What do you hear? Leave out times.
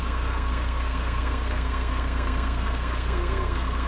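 Diesel engine of a FAW JH6 tractor truck idling steadily, a low, even hum.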